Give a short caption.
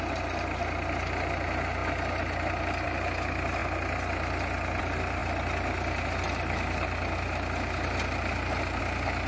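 Farmtrac 6045 45 hp tractor's diesel engine running steadily under load while pulling a rotary tiller, its blades churning through dry soil.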